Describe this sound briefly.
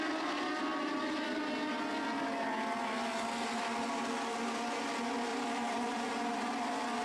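Several Legend race cars' Yamaha motorcycle engines running hard, overlapping engine notes rising and falling in pitch as the cars accelerate out of the turns and lift going in.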